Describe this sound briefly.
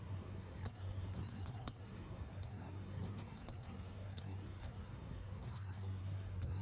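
Northern cardinal nestlings chirping loudly.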